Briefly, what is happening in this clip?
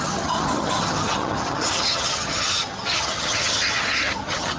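Aerosol brake cleaner sprayed in short, uneven bursts at a scooter's rear brake drum and hub, with a few brief squeaks.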